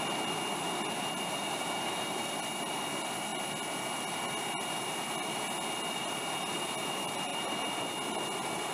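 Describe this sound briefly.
The F-22 Raptor's twin Pratt & Whitney F119 turbofans idling on the ground: a steady jet rush with several high, steady turbine whines over it.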